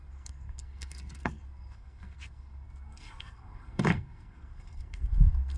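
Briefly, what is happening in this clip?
Small clicks and ticks of a tennis racket string being threaded and pulled through the stringbed by hand while tying off a knot.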